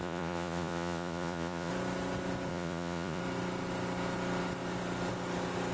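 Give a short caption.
Towing motorboat's engine running at a steady pitch and speed, over the rush of water and wind.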